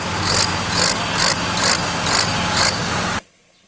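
International farm tractor's diesel engine running hard under full pulling load, with a high hiss pulsing about twice a second over the engine. The sound cuts off abruptly about three and a half seconds in, leaving near silence.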